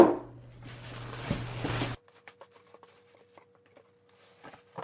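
Cardboard box and the plastic bag wrapped around a new inverter generator being handled. A loud sharp knock comes right at the start, followed by plastic rustling. About two seconds in, the sound drops almost to silence, leaving only faint scattered ticks and a small rustle near the end.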